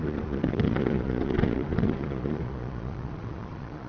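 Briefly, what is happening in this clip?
Daytime fireworks going off over the harbour water.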